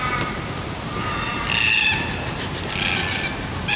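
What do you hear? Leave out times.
Birds calling: a series of short calls.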